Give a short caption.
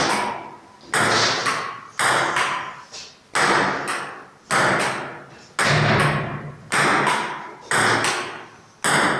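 Table tennis rally.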